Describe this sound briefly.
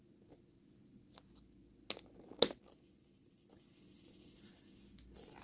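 Handling noise from a faux-leather handbag: rustling and creaking of the flap and strap, broken by sharp clicks as metal snap buttons are pressed onto the snap bases on the flap.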